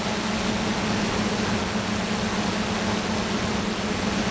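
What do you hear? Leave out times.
FPV drone's electric motors and propellers humming at a steady pitch, picked up by its onboard camera, under a constant rush of wind noise on the microphone.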